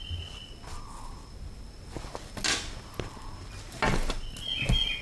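Handling of a thin black fabric bag on a table: a sharp knock about two and a half seconds in, the loudest sound, then rustling of the fabric as the bag is lifted and turned over, and a low thump as it comes back down.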